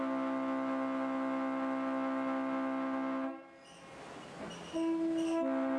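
A multi-tone train horn sounding for a grade crossing. A long blast cuts off about three and a half seconds in, and a second blast starts about a second and a half later and fills out into the full chord.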